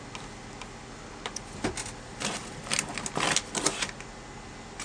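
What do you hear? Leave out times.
Irregular light clicks and small rattles of hands handling small parts and wires on a charger's circuit board, coming in short clusters.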